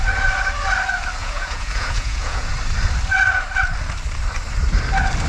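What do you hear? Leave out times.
Mountain bike disc brakes squealing in repeated short bursts, several per stretch with pauses between, over a steady low rumble from riding a wet, rough trail. The rider says the brakes are binding.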